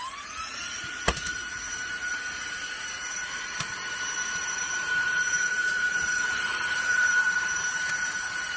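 Autobot VX cordless handheld vacuum cleaner switching on. Its motor whine rises quickly, then settles into a steady high whine with rushing air as it sucks up wood chips from the floor. There is a sharp click about a second in.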